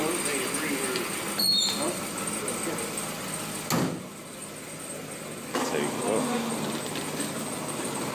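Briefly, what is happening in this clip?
The carbon-fibre hood of a Corvette ZR1 being shut.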